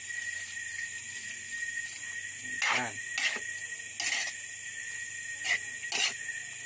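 Metal spatula stirring and scraping bamboo shoots in a steel wok, knocking against the pan about six times; the loudest strikes come about three seconds in and near the end.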